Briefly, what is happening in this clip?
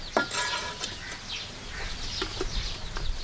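Chickens peeping and clucking over and over, high short falling calls.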